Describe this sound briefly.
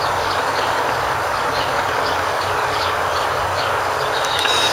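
Steady rushing hiss of a fire boat's water cannons spraying.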